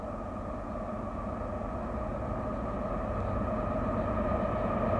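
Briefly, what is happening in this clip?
Westbound CSX intermodal freight headed by four GE diesel-electric locomotives approaching and growing steadily louder, with a steady hum over the engine noise.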